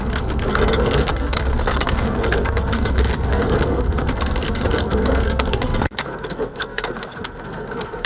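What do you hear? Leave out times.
Hail pelting a car's roof and windshield, a dense clatter of hard strikes over steady road rumble from the moving car.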